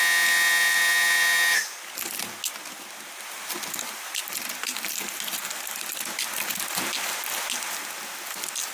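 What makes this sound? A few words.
grinder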